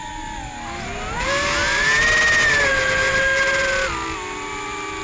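Motors and propellers of a small brushless FPV drone whining, picked up by its onboard micro camera. The pitch rises about a second in as the motors speed up, holds high, then drops sharply about three and a half seconds in.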